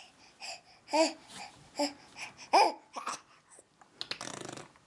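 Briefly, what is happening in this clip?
A baby babbling in short squeals and coos.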